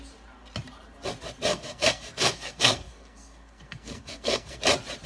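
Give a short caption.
A lemon rubbed up and down a grater to take off the zest.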